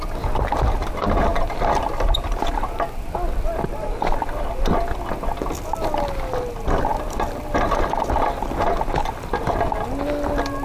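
Mountain bike rolling down a rough dirt and stone trail: tyres crunching over the ground, with many irregular knocks and rattles as the bike jolts over rocks.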